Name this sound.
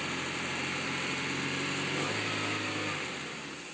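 car engine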